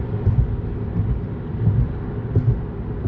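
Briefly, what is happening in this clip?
Road noise inside a moving car's cabin: a steady low rumble of tyres and engine, with repeated low thumps.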